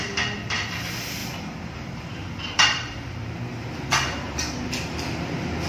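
Scattered sharp clicks and clatters of small objects being handled and set down, about half a dozen in all. The loudest come just after the start and about two and a half seconds in, over a steady low room hum.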